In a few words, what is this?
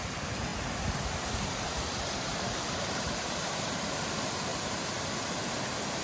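stream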